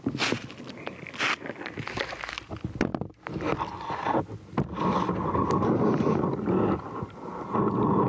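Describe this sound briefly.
A small camera scraping and knocking as it is hauled up out of a hole in the sea ice, a rapid run of sharp clicks.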